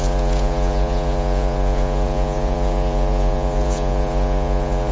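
Steady electrical mains hum and buzz: a low drone with a ladder of higher tones stacked over it, unchanging throughout, with one faint tick about four seconds in.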